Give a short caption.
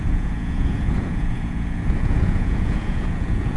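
Adventure motorcycle ridden at low road speed, its engine running steadily with wind noise on the helmet-mounted microphone.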